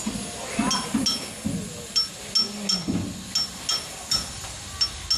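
Hammering at a building site: sharp metal-on-metal clinks, roughly two a second and unevenly spaced, each ringing briefly.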